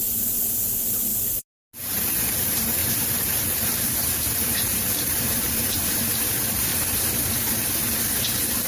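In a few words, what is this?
shower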